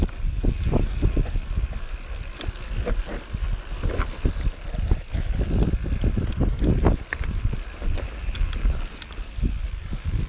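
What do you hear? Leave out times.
Mountain bike riding fast down a dirt singletrack: tyres rolling over dirt and roots, with frequent knocks and rattles from the bike over bumps. A steady low rumble of wind on the microphone runs underneath.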